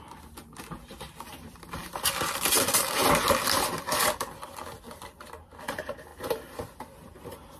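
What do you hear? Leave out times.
A cardboard Funko Pop box being handled: rustling and light taps.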